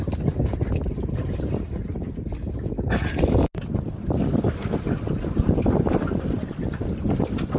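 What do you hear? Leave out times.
Wind buffeting the microphone, with water slapping and lapping against the hull of a small boat drifting on choppy open water.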